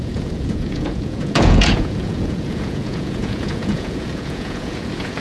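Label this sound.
thud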